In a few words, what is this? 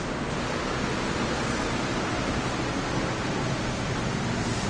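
blower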